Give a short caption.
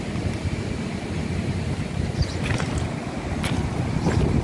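Steady low rumble of wind buffeting the microphone outdoors, with a few faint clicks.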